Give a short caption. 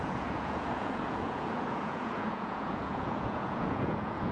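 Three-cylinder LMS Jubilee Class 4-6-0 steam locomotive working a train of coaches, its exhaust beating in an even rhythm over the rumble of the train.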